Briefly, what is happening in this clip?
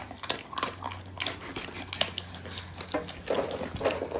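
Husky crunching and chewing dry dog treats.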